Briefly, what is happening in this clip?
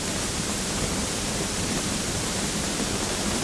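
Steady hiss of an old film soundtrack.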